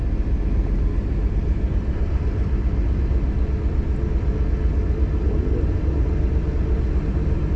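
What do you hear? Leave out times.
Ashok Leyland sleeper bus engine and road noise heard from inside the driver's cabin, a steady low drone.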